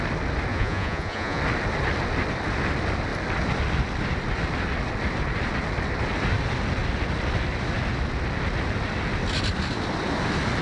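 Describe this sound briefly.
Steady, loud rush of wind over the onboard camera microphone of a radio-controlled model plane in flight.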